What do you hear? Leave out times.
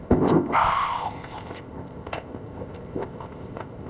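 Close-up chewing of a whole live octopus: a run of wet clicks and smacks from the mouth.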